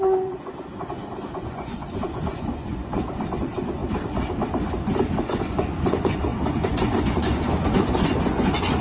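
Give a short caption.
A locomotive-hauled train runs through a station: a steam locomotive and diesel at its head, pulling a rake of coaches.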